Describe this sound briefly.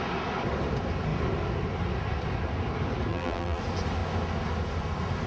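Jet airliner turbofan engines on landing approach.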